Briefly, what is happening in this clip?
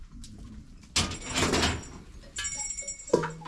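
Goats and sheep bleating.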